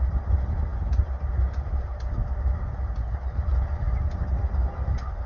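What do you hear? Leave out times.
Union Pacific diesel freight locomotives rolling slowly past with a steady low rumble. Sharp clicks come at irregular moments throughout.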